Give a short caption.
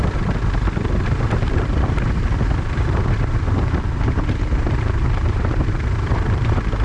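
Wind rushing over the microphone of a camera on a dual-sport motorcycle moving at road speed, with the bike's engine running underneath.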